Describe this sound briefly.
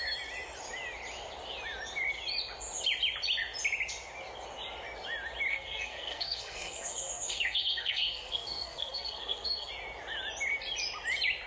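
Small songbirds chirping and calling: many short, sharp chirps and quick trills coming in busy clusters, over a steady faint background hum.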